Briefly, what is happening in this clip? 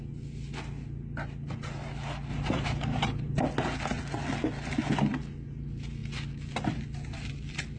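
Rustling and crinkling of shredded paper confetti fill as a hand digs through a small cardboard box, with a few sharp knocks from handling the box.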